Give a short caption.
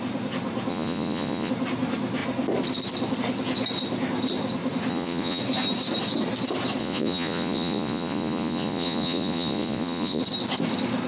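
Two small dogs, a Shorkie and a Morkie, play-wrestling on carpet: scuffling with frequent small sharp clicks, and short dog noises of play.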